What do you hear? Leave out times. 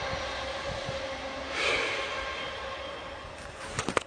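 Passenger train running past across open fields, a steady rumble with a held tone, fading as it draws away.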